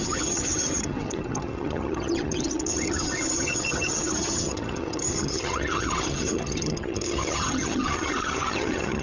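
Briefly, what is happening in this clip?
Spinning reel ticking and whirring as a hooked fish is fought on a bent light jigging rod from a kayak, the reel working against a fish that is taking line on hard runs.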